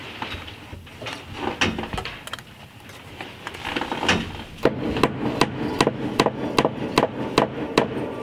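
A hammer-type hand tool striking the wood framing in a quick, even run of about nine blows, starting about four and a half seconds in, as wire is fastened over the insulation. Softer knocks of handling come before.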